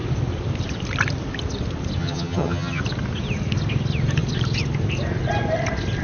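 Water dripping and trickling off hands and snail shells as the snails are lifted out of a shallow bamboo basket of water, with many small clicks of the shells knocking together.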